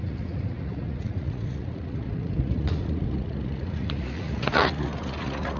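BMX bike rolling over rough, gravelly asphalt toward a ground-level microphone, a steady low rumble; about four and a half seconds in, a short loud scrape as the rider comes to a stop.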